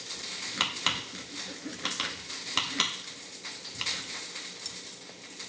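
Knife and fork cutting into a cooked chicken steak on a plate: several sharp scrapes and clinks of cutlery against the plate, over a steady hiss.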